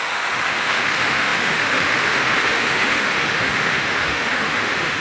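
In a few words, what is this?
applause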